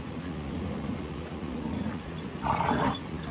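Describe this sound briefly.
Puppies play-fighting, growling steadily and low.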